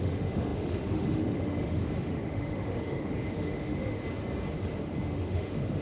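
Maharashtra Express passenger coaches rolling past the platform: a steady low rumble of wheels on the rails, with a faint high wheel squeal.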